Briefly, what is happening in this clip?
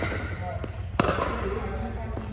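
Pickleball paddles hitting a plastic ball during doubles rallies: sharp pops at irregular intervals over a background of voices in an indoor hall.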